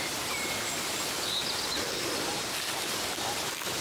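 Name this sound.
outdoor ambience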